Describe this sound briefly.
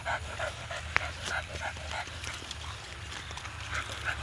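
Female pit bull-type (Staffordshire) dog panting fast and steadily, breath after breath without a break, while straining on her leash.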